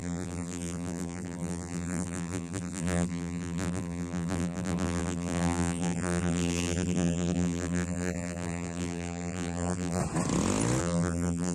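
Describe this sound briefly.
Trials motorcycle engine revving up and down in repeated short blips as the bike picks its way over rocks and steps.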